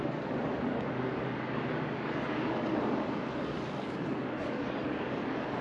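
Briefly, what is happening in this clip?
City road traffic.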